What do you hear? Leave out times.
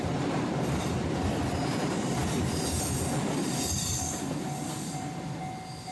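A Shin-Keisei 8800 series electric train passes close by, with wheels clattering over rail joints and flanges squealing on the curve.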